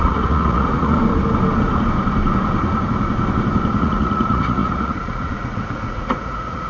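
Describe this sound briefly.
Motorcycle engine running while riding along a rough dirt track, with a steady whine that climbs gently and grows louder.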